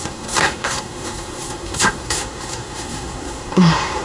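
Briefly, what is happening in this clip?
A deck of cards being shuffled by hand: a string of light, irregular card snaps and rustles.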